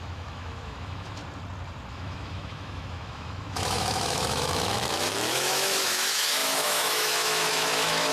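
Drag car burnouts: the engine runs with a low rumble, then about three and a half seconds in it cuts abruptly to a louder one, an engine revving up over about a second and held at high revs over the hiss of spinning tyres.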